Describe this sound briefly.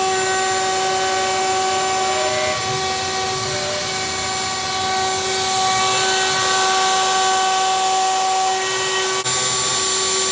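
Trim-router spindle on a homemade CNC machine running steadily as it cuts a tenon in an upright-clamped board, with a shop vacuum sucking up the chips at the bit.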